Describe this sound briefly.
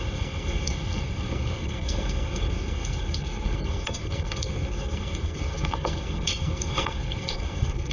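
Steady rain falling.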